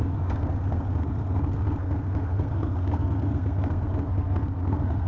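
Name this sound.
motorcycle engine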